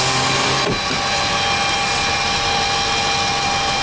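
A car's power window motor humming steadily, then stopping with a clunk about a second in, followed by a steady hiss of background noise.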